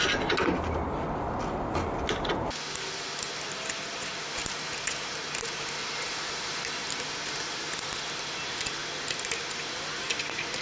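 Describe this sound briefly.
Heat gun blowing steadily, with a few sharp clicks under it.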